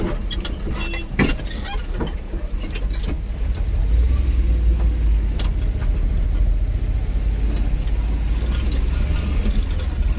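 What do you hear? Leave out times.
A vehicle driving over a rough, unpaved dirt road: a steady low rumble of engine and tyres, with frequent short knocks and rattles from the bumps.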